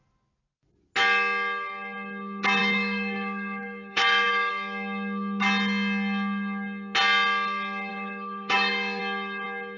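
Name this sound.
church bell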